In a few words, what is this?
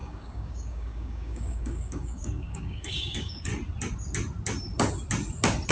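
knocking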